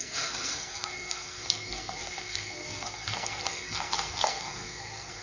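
Cola being poured in a thin stream into a steel bowl, faintly fizzing as it foams, with scattered small pops and crackles of bursting bubbles.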